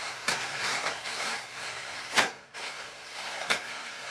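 Thin plastic shower cap crinkling and rustling as it is stretched and pulled down over hair, with a few sharper crackles, the loudest about two and a half seconds in.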